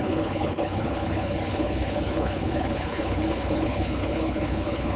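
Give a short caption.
Pramac Ducati Desmosedici MotoGP bike's 1000 cc V4 engine idling steadily.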